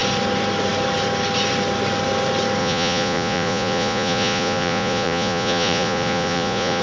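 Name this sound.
machine whirr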